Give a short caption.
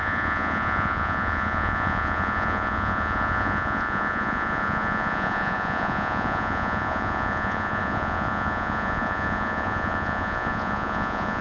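HO scale model diesel locomotive and coal hopper cars rolling past close by: a steady mechanical running sound with a high steady whine and a low hum that comes and goes.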